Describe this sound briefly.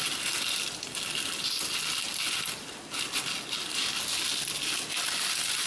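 Thin disposable plastic glove crinkling as a hand spreads rice and handles seasoned fish-cake strips on dried seaweed sheets.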